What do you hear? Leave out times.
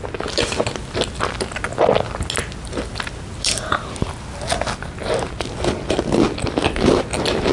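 Close-miked biting and chewing of a crumbly scone, with irregular crunches and soft mouth sounds.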